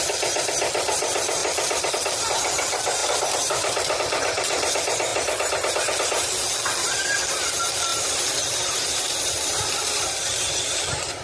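A machine knocking rapidly at about six to seven beats a second, which stops about six seconds in, leaving a steady hiss.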